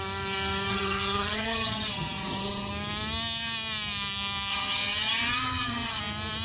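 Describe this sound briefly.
Radio-controlled speedboat's Zenoah two-stroke petrol engine running at speed.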